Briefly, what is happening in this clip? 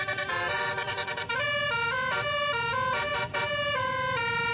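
A tour bus's basuri telolet horn playing a tune of quick stepped notes, repeated over and over, over a low hum of engines.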